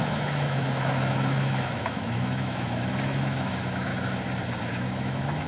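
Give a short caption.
Engine of a Jeep Grand Cherokee on American Track Truck rubber track conversions, working through slush. Its pitch rises and falls again and again with the throttle, over a steady hiss.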